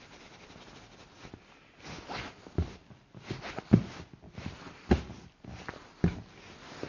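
Four or five dull thumps about a second apart, starting about two seconds in, with scuffing and rustling between, from a hand and a dog's paws on a leather sofa close to the microphone.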